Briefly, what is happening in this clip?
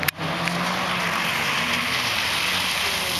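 Rally car engine running steadily on the stage.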